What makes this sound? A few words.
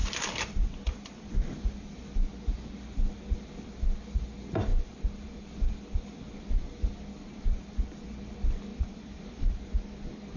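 frying fish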